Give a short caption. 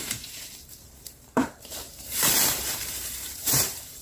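Footsteps crunching and rustling through dry bamboo leaf litter, with scattered sharp snaps of dry stalks and twigs.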